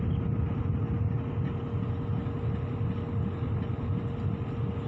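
Pakistan Railways container freight train rolling slowly past, a steady low rumble of wagon wheels on the rails with a thin steady tone running through it.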